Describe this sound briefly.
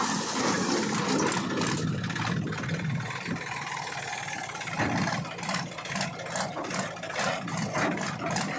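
A Mahindra 275 DI tractor's three-cylinder diesel engine running steadily.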